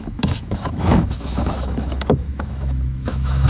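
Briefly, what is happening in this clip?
Plastic front grille of a Porsche Boxster being worked out of the bumper cover by hand: repeated clicks, snaps and rattles of its plastic clips and frame.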